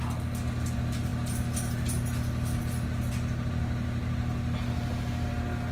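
Steady low machine hum of kitchen room tone, with a few faint ticks of handling.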